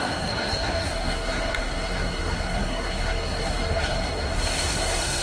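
Norfolk Southern EMD SD70ACe diesel locomotives, 16-cylinder two-stroke engines, passing slowly with a steady low engine rumble. Their wheel flanges squeal in a steady high pitch on the curve, with a few sharp clicks from the wheels on the rail and a brief hiss about four and a half seconds in.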